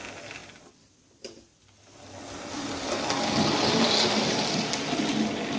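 OO gauge Hornby Thompson L1 2-6-4 tank locomotive model running on sectional track, its small electric motor whirring and its wheels rattling on the rails. The sound fades to almost nothing about half a second in, with a single sharp click, then swells again and holds for several seconds.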